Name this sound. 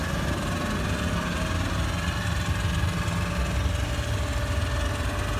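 engine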